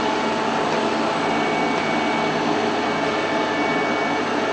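Aonus S8 robot vacuum running, its suction motor giving a steady, even rushing noise with a faint thin whine.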